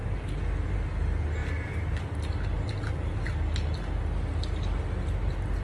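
Chewing with the mouth closed, with scattered small clicks from fingers picking omelette and rice off a plate, over a steady low hum.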